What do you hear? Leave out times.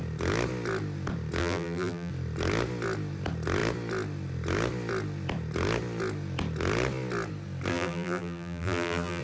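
150 cc single-cylinder motorcycle engine breathing through an aftermarket MK Race muffler, revved over and over in quick throttle blips with sharp pops between them.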